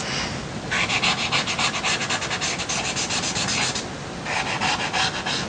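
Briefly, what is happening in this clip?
Paper tissue rubbed quickly back and forth over graphite on drawing paper to blend pencil shading.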